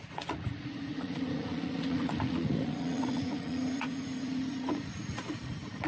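Scattered sharp clicks and knocks of hands and a tool working at an air compressor's pressure-switch wiring, the sharpest one near the end. A steady hum of unknown source starts about half a second in and stops about four and a half seconds in.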